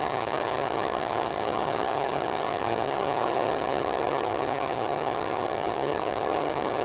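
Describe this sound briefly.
Passenger train carriage running along the track, heard from inside: a steady rumble of wheels on the rails.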